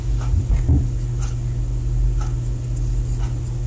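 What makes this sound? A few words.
electrical hum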